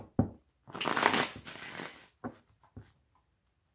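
Deck of tarot cards riffle-shuffled on a table: a couple of sharp taps, then a quick rippling riffle lasting about a second and a half, followed by a few light taps as the deck is squared.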